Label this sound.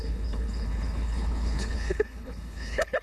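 truck engine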